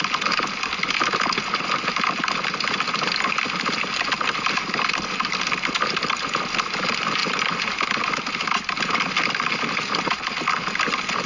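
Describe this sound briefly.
Wood fire crackling in a fireplace: a dense, irregular run of small sharp crackles over a soft hiss, with a few louder pops.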